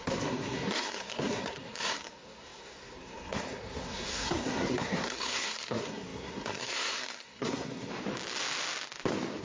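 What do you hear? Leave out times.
Primed Pyrotechnics 1.3G consumer firework cakes firing.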